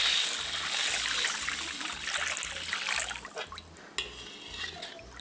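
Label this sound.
pouring water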